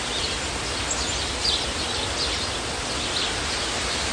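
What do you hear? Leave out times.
Wind blowing through trees, a steady rustling hiss, with many short high chirps scattered throughout.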